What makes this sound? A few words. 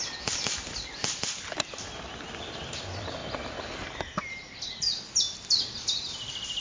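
footsteps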